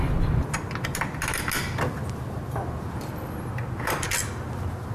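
Light metal clicks and taps of a hex key and small screws as the heel guard is unscrewed from a motorcycle rearset: scattered clicks, a quick cluster about one and a half seconds in, and another couple about four seconds in.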